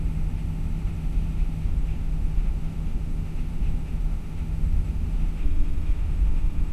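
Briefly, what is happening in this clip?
Inside a bus cruising on a highway.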